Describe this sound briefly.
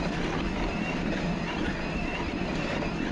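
Mountain bike being ridden: steady rumble of tyres on rough ground and rattling of the bike, with a few sharp clacks.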